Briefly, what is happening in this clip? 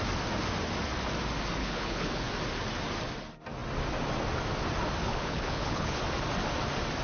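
Whitewater of a rocky mountain stream rushing over boulders below a waterfall, a steady, full rush of water.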